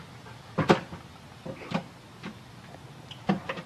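A dog banging its front paws against a house door, several separate knocks at uneven intervals.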